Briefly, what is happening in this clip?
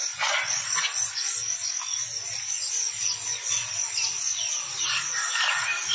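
Rural outdoor ambience: insects trilling steadily at a high pitch.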